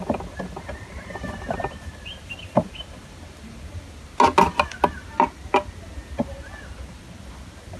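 A quick cluster of sharp clicks and taps about halfway through, after a few scattered faint clicks and thin, faint high chirps.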